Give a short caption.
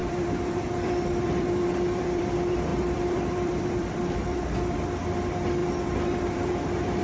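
Passenger train moving through the station over a low rumble.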